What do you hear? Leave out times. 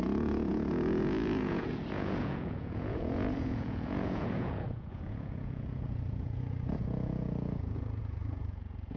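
2018 Yamaha YZ450F's four-stroke single-cylinder engine being ridden hard.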